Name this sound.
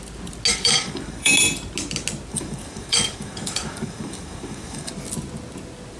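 paintbrush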